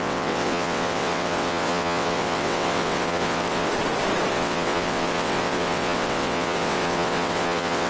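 Fast mountain river rushing over rocks in whitewater rapids, a steady, even sound of water.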